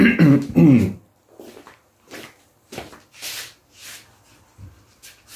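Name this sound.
footsteps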